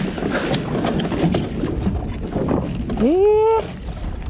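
Wind buffeting the microphone over the low rumble of a small boat at sea. About three seconds in, a man lets out one drawn-out, rising "eeh~" that lasts about half a second.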